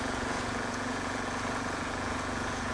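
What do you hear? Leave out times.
Yamaha XT 660Z Ténéré's single-cylinder four-stroke engine running steadily while the motorcycle is ridden, its engine note shifting up and down several times with the throttle.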